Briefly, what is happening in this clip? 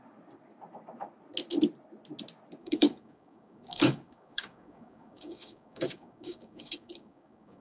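Small magnetic balls clicking as they snap onto one another, in scattered single clicks and short rapid clusters.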